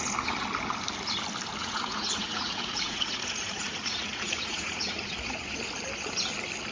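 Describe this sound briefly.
Steady trickle of running water flowing into a pond, with short, faint high ticks scattered through.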